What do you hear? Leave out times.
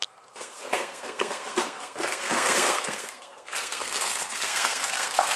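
Plastic bag crinkling and rustling as frozen mini pastry bites are shaken out onto a baking tray, with the bites and tray clattering. The handling comes in two long bouts with a pause between.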